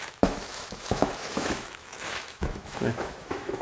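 Plastic-bagged clothing being handled and unpacked from a cardboard box: irregular crinkling of the plastic wrap, with a few soft knocks as items are moved and set down.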